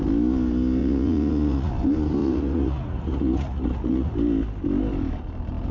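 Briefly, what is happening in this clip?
Beta 300 RR two-stroke dirt bike engine being ridden, its pitch rising and falling over and over with the throttle.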